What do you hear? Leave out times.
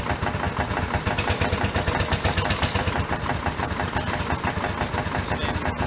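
Vintage tractor engine running at full throttle under the heavy load of a tractor pull, its exhaust a loud, rapid, staccato beat.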